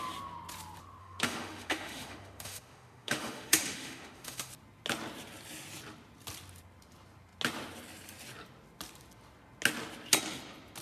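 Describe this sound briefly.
BMX bike knocking against a concrete ledge and the pavement: a series of about a dozen sharp knocks and thuds, several in close pairs, as the bike is hopped onto the ledge and dropped off it.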